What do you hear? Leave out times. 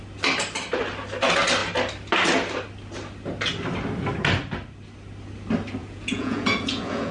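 Kitchen clatter: cupboard doors knocking and dishes, pots and utensils being handled, in irregular knocks over a steady low hum.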